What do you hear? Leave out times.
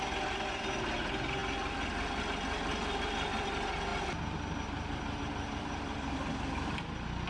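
Diesel engine of a JCB 3CX backhoe loader running steadily.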